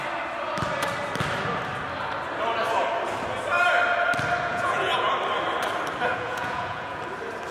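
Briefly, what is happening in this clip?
Basketballs bouncing on a hardwood gym floor and knocking sharply at intervals, heard in a large hall, with people's voices talking throughout.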